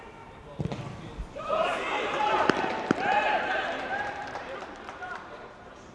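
Football being kicked during open play, with sharp thuds about a second in and twice around three seconds in, amid players shouting to each other on the pitch.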